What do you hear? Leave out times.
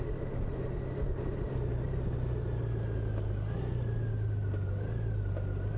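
Honda Gold Wing touring motorcycle's engine running steadily under way, with wind and road noise.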